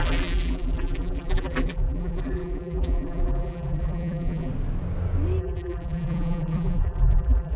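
Water dumped from a bucket over a person's head, splashing onto the pavement for about a second. A low steady hum with a few held tones follows.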